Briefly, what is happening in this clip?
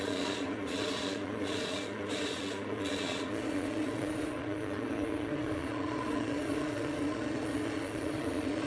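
SIP wood lathe running with a steady motor hum while a tool rubs and scrapes the spinning spalted beech goblet.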